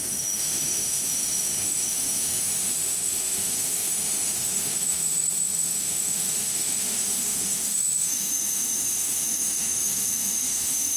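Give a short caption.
Steam locomotive letting off steam.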